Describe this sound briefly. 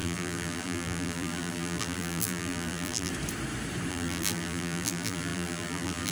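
Steady low rumble of a car running, heard from inside its cabin, with a few light clicks over it.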